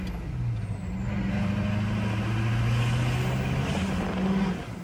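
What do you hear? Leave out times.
LLY Duramax 6.6-litre V8 turbo-diesel heard from inside the cab as the truck pulls away through the gears, its pitch climbing in each gear and dropping back at each shift.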